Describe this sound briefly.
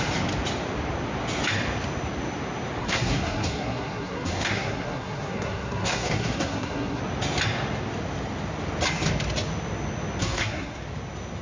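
Vertical form-fill-seal pouch packing machine for shisha tobacco running its packing cycle.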